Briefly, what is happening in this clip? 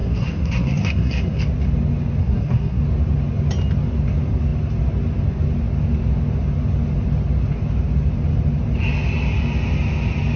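Steady low hum of a commercial kitchen.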